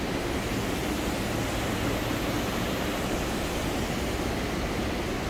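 Steady rushing noise of road traffic passing overhead, with no separate events standing out.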